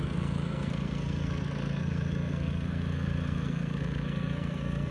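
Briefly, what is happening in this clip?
Husqvarna lawn tractor's petrol engine running at a steady speed as the radio-controlled tractor drives along, a steady low hum without surges.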